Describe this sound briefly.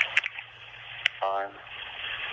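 A phone voicemail played back through a phone speaker: a steady, rough rustling noise made by shaking a hand against the calling phone.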